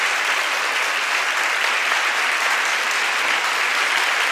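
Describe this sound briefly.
Large theatre audience applauding steadily.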